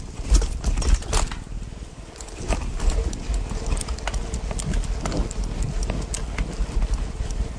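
Mountain bike rolling along a dirt trail, with wind rumbling across the camera microphone and frequent sharp clicks and rattles from the bike over the bumps.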